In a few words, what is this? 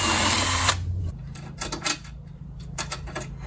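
drill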